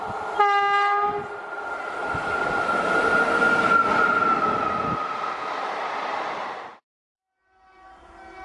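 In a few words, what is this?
train horn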